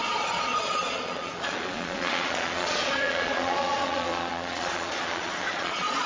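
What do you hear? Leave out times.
Ice hockey game sounds in a rink: voices calling out over the play, with scattered knocks and clacks of sticks and puck.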